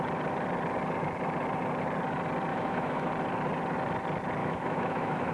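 Propeller airplane's piston engine running steadily in flight, a constant hum whose pitch does not change.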